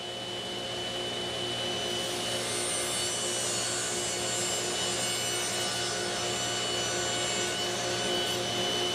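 Table saw running, its blade tilted to 45°, ripping bevelled strips from plywood under a steady motor hum. The blade begins to spin down at the very end.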